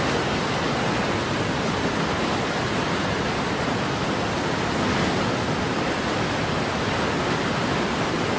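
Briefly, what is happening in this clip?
Steady, even rushing noise of a waterfall, unchanging throughout, with no other sound over it.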